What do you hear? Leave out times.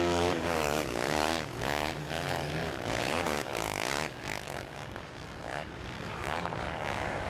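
Racing quad (ATV) engines revving hard through deep sand, several at once, their pitch rising and falling with the throttle.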